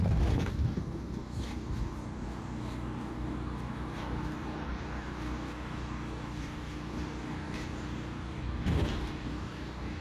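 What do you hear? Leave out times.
Narrowboat diesel engine idling steadily.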